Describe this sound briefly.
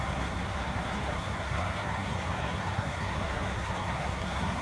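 Diesel engines of a KiHa 183-series express railcar idling, a steady low hum.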